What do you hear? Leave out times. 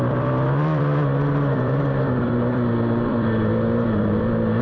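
450cc off-road engine running under load while being ridden, its pitch rising and falling with throttle and gear changes.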